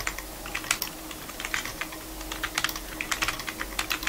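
Typing on a computer keyboard: a run of irregular key clicks, several a second, over a faint steady hum.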